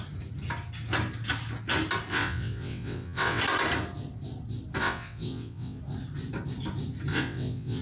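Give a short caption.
Ratchet wrench loosening a 12 mm bolt on the underside of a motorcycle: irregular metallic clicks and clinks of the tool on the fastener.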